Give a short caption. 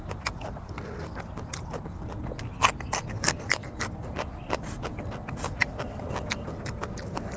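Close-miked eating sounds from a person chewing raw shrimp in a spicy chilli dressing.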